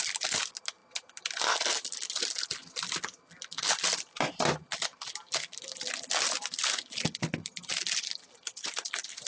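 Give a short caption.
Cellophane wrapper of a 1986 Fleer baseball rack pack crinkling and tearing as it is worked open by hand, in irregular crackles with short gaps.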